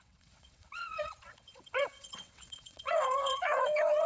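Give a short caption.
Hunting beagles baying as they run a rabbit's trail.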